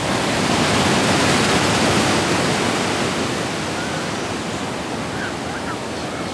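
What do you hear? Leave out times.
Ocean surf: waves breaking and washing in.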